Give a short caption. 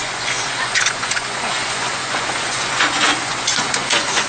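A large pan of budae-jjigae (army stew) simmering on a camping stove: scattered pops and clicks over a steady hiss.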